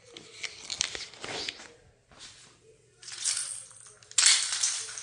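A crinkling, rustling noise with small clicks, growing to two louder bursts about three and four seconds in.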